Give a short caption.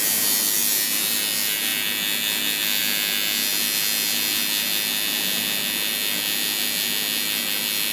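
Coil tattoo machine buzzing steadily while working ink into the skin.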